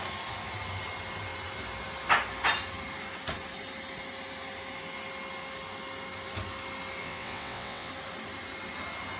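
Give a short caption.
Neato Botvac D80 robot vacuum running.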